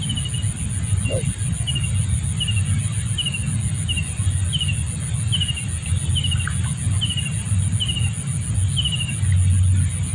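A bird calling a short, falling note over and over, about one and a half notes a second, over a low, steady rumble. Near the end there is a brief rising sweep.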